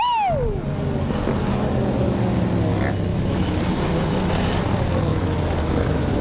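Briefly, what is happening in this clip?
Sport quad's engine running hard at speed, revving up and down, amid other dirt bikes and quads revving in a group ride.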